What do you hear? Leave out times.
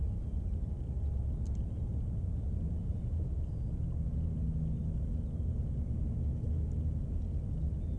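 Steady low rumble of wind buffeting an action camera's microphone.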